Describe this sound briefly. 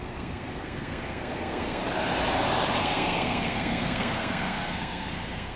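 A vehicle passing by on the road.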